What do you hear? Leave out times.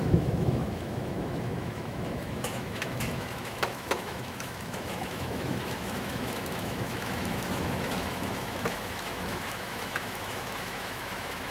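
Heavy thunderstorm downpour, rain pattering steadily with scattered drop ticks.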